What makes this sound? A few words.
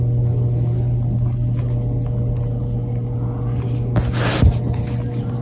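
hum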